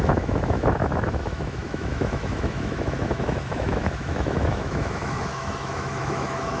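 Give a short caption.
An engine running at a steady speed, a constant hum.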